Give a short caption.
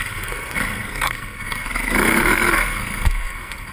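Off-road dirt bike engine running and revving up and down as it is ridden over rough trail, with rattling and scraping from the bike and a few sharp knocks.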